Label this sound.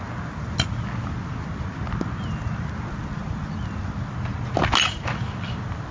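baseball bat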